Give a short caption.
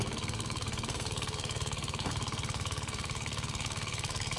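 An engine running steadily at idle with a fast, even beat, with a few light taps over it.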